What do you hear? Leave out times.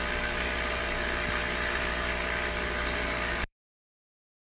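Steady machine hum with a hiss from the LE4040 laser engraver's air assist and vacuum extraction running during a line cut.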